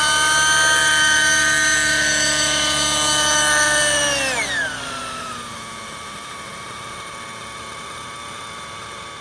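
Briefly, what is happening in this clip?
Align T-Rex 600N RC helicopter's nitro glow engine and rotors running at high rpm in flight, a steady high whine whose pitch shifts slightly with throttle and which grows louder as the helicopter comes close.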